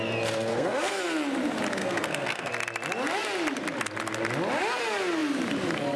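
Motorcycle engine held at steady revs, then blipped up and back down three times before settling at steady revs again, with a patter of sharp clicks in the middle.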